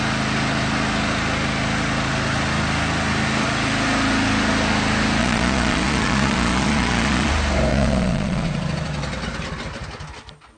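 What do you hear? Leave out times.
Riding lawn mower engine running steadily.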